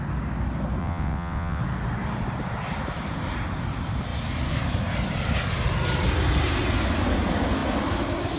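Boeing 737 jet airliner on low final approach, passing close overhead. Its engine noise grows louder over several seconds, with a high whine that slides down in pitch as the jet goes by.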